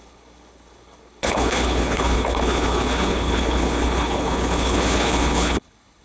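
A steady machine whir with a low hum and a few clicks and knocks, cutting in abruptly about one and a half seconds in and stopping suddenly near the end.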